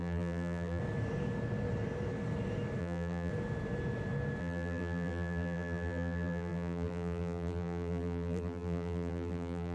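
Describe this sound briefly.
Inside a V/Line VLocity diesel multiple unit running at speed: a steady rumble of wheels on the track and the train's running noise.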